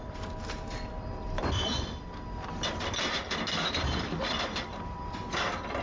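Glass and plastic drink bottles clinking and knocking as they are handled from a trolley and fed one by one into a reverse vending machine, with several sharp knocks a second or two apart.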